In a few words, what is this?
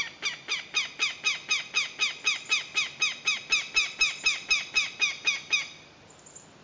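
northern goshawk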